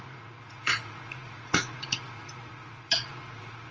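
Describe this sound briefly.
A stirring utensil clinking against a mixing bowl a few times as chocolate chips are folded into stiff, sticky oatmeal cookie dough.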